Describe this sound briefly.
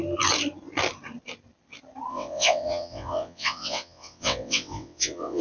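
A person biting and chewing crispy fried bisugo (threadfin bream) with a run of sharp crunches.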